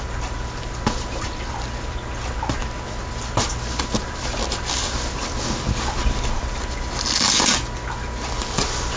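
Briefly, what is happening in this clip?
Hands changing a disposable diaper on a doll.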